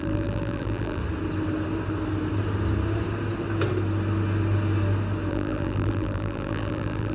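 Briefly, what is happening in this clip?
Komatsu PC200 hydraulic excavator's diesel engine running under working load, with a steady whine over the engine sound as the arm digs and swings soil.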